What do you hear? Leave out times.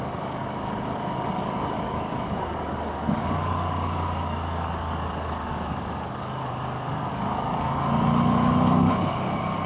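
Motorcycle engine running at road speed under a steady rush of wind noise.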